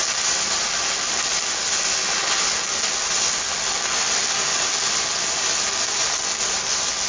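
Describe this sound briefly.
Thermite burning in a heap on a steel padlock: a continuous fizzing, sizzling hiss.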